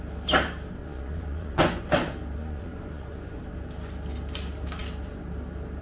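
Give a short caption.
Handling noise of a bicycle crank arm and pedal being cleaned with a bristle brush.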